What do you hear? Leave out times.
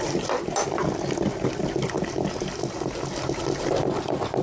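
A spoon scraping and tapping a bowl as beaten egg is emptied into a pot of potato porridge bubbling on a wood fire, with many small irregular clicks throughout.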